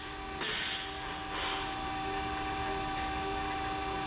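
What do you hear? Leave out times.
Vertical band saw running with a steady hum.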